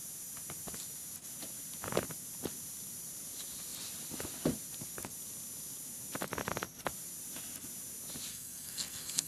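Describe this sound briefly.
Short, sharp clicks of a thumb pressing the keypad and navigation buttons of a Samsung Galaxy Golden flip phone, coming in scattered clusters over a steady hiss.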